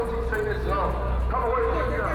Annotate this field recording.
Protest, University students gathered to protest the government, Occupied Executive Yuan, Binaural recordings